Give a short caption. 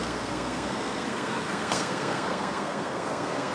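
Street traffic on a city avenue: a steady wash of car engines and tyre noise, with a few light clicks.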